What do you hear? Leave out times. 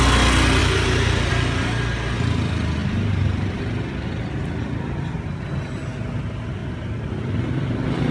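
Road traffic: motor vehicles passing. The loudest.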